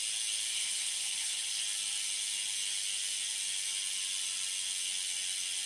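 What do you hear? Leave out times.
Vision Trimax 35 rear wheel's freehub buzzing steadily as its pawls ratchet while the wheel coasts on a stand, the pitch slowly falling as the wheel slows; the hub has about 7000 km of use.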